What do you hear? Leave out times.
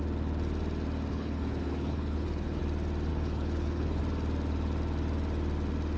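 Cessna's piston engine and propeller running steadily, heard from inside the cabin, through a takeoff from a grass field and into the climb.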